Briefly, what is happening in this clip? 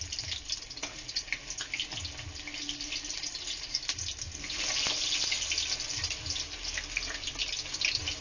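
Batter-coated chicken leg pieces deep-frying in hot oil in a steel kadhai.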